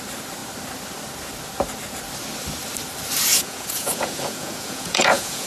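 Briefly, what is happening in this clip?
Wax crayon scratching faintly on paper in quick, even strokes.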